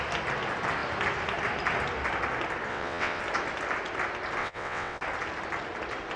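Applause: many people clapping in a sports hall, with the sound cutting out twice for a split second about four seconds in.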